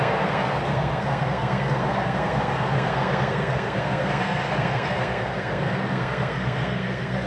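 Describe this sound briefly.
Engines of a de Havilland Canada Dash 7, a four-engine turboprop airliner, running on an airport apron.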